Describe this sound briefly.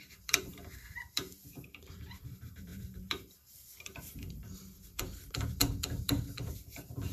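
Steel chisel blade, ground flat as a wide screwdriver, clicking and scraping in the slot of a brass shower-valve balancing spool as it is worked to loosen it. Irregular clicks throughout.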